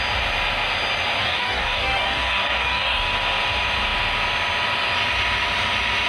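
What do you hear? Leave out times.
Model railroad freight cars rolling past close by on the track: a steady whirring hiss of wheels on rails, with no change in level as the last cars and the caboose go by.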